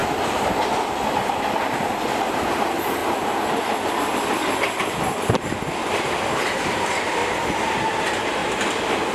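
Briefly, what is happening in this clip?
Chicago 'L' Red Line train of Bombardier 5000-series cars pulling into an underground subway station, its wheels rumbling and clattering on the rails.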